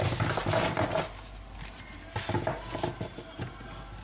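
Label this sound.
paper handling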